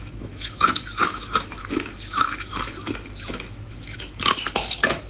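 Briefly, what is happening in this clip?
A slab of clear, hard ice being bitten and crunched between the teeth.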